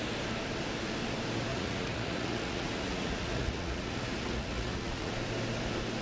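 Seibu 2000-series electric train standing at the platform with its doors open, its onboard equipment giving a steady low hum over a constant noise.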